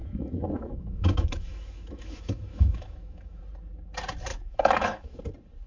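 A low rumble under a string of clicks, knocks and rattles from things being handled inside a car. The loudest, a clatter, comes about four and a half seconds in.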